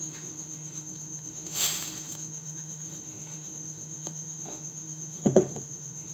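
Crickets chirping in a steady, fast high trill, over a low steady hum. A short rustle comes about two seconds in, and a brief louder sound about five and a half seconds in.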